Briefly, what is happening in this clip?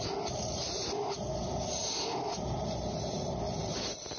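Rowenta bagless cyclonic canister vacuum cleaner running at full suction, a loud steady motor whine and rush of air.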